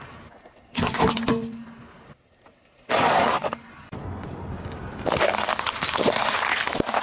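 A car tyre crushing objects on asphalt in several short clips, each with crunching, cracking and snapping, separated by abrupt cuts. In the last few seconds the tyre crushes bell peppers with a long run of crackling.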